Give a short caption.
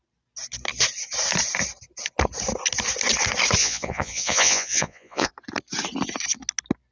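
Handling noise from a camera being picked up and turned around.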